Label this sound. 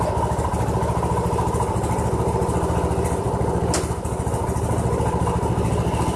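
garden tractor engine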